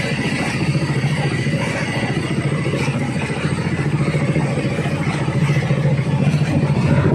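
Boat engine running steadily with the boat under way: a low, even drone with a fast, regular chug.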